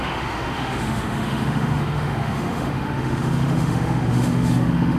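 A car engine running steadily, its low hum growing a little louder about two seconds in, over a steady background hiss.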